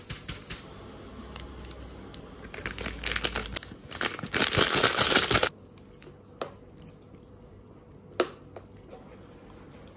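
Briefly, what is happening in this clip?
Dry cereal flakes pouring and rattling into a ceramic bowl in two spells, with scattered clinks between them.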